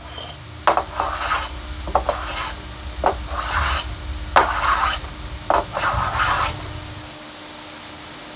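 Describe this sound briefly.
Oak being shaved by hand with an edge tool.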